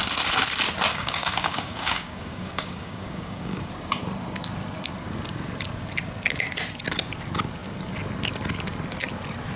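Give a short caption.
A cat chewing and crunching food: irregular small crunches and clicks.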